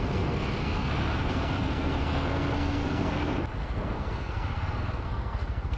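Motorcycle riding in traffic: the engine runs under heavy wind and road noise, with a steady hum through the middle. About four seconds in the sound drops a little and turns into a choppier, pulsing engine beat.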